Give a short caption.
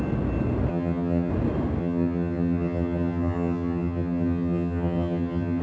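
BNSF freight train passing close by.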